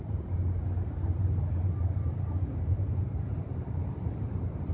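Steady low outdoor rumble with a noisy haze above it, its loudness wavering slightly.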